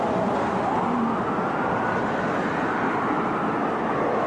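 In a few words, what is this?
fire engine siren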